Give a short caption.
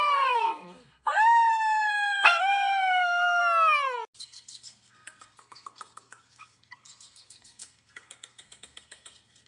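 Husky puppy howling.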